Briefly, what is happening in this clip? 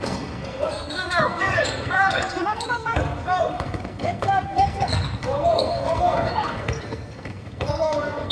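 Basketball bouncing on a hardwood gym floor during play, with people's voices calling out over it in the hall.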